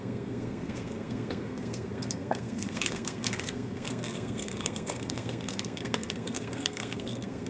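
A small plastic component bag crinkling and rustling, with irregular light clicks, as a 68K resistor is taken out of it. A steady low hum runs underneath.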